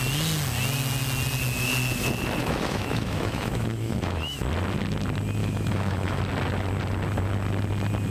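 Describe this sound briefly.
Quadcopter drone's electric motors and propellers humming steadily with a high whine, heard from the camera on the drone itself.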